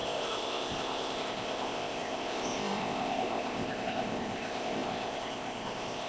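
Sany truck crane's diesel engine running at a constant speed during a lift: a continuous mechanical drone with a steady held hum in it.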